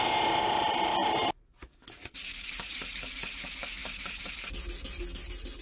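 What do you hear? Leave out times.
Power-driven wheels working the steel of an antique screwdriver in a series of short cuts: a bench grinder's motor hum under the hiss of the wheel on steel.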